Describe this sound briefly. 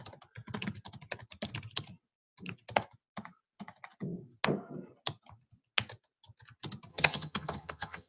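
Typing on a computer keyboard.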